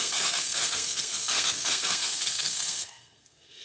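Aerosol can of silicone spray hissing in one steady stream, cutting off about three seconds in.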